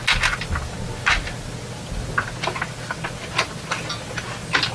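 Light, irregular metallic clicks and clinks from a chainsaw chain and small metal saw parts being handled during disassembly, with a few louder knocks among them.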